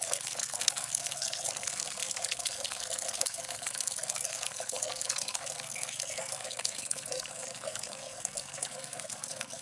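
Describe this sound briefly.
Water pouring from a stoneware-jar fountain into a small pond: several thin streams falling and trickling, a steady splashing.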